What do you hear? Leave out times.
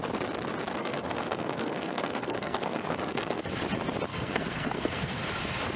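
Wind buffeting the microphone over the steady noise of a distant jet airliner taxiing.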